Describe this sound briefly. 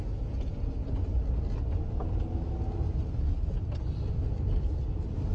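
Steady low rumble of a road vehicle on the move, heard from inside its cabin: engine and road noise, with a faint whine that rises and falls in pitch.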